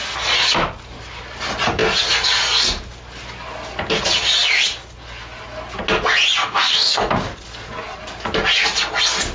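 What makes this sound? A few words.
hand plane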